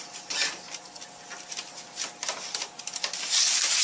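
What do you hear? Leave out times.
Printer running and feeding paper.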